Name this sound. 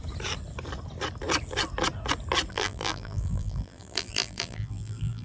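knife scraping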